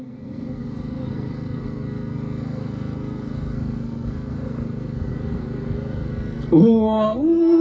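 A pause in a chanted recitation, filled by a steady low rumble. A voice starts chanting again loudly near the end.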